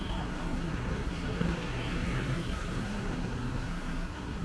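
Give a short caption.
Street traffic running steadily.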